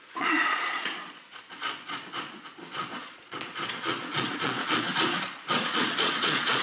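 Small folding saw blade of a red pocket knife sawing through a peeled wooden pole in quick back-and-forth strokes, getting faster and louder over the last two seconds.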